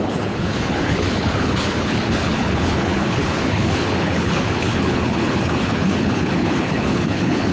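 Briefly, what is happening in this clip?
A long freight train of covered wagons rolling steadily past at close range, its wheels clattering over the rail joints.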